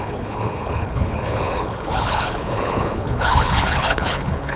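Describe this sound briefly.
Shimano Saragosa spinning reel being cranked against a hooked jack crevalle, scraping and whirring in short spells as line is won back, over a steady rumble of wind on the microphone.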